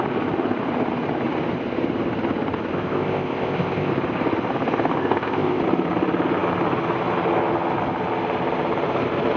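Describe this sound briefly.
U.S. Coast Guard MH-60 Jayhawk helicopter hovering close overhead, its rotor and twin turbine engines running loud and steady with a constant engine tone.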